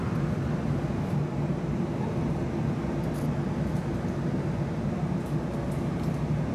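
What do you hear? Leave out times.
Steady hum inside a Siemens S70 streetcar car: its air conditioning and onboard equipment running, with a low drone that holds level and a few faint high ticks.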